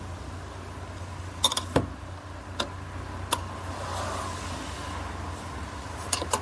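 Screwdriver work on a Phillips screw in a seat's plastic trim: a few scattered sharp clicks and taps of the metal tool against the screw, bracket and plastic, over a steady low hum.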